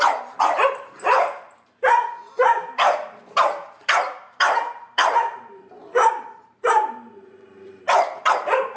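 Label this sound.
dog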